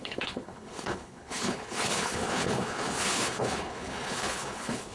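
Bedding rustling as people shift on a bed, with a few soft knocks.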